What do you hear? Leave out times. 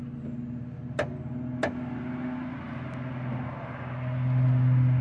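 Exhaust of a 1999 Dodge Stratus fitted with the stock catalytic converter and a Cherry Bomb muffler.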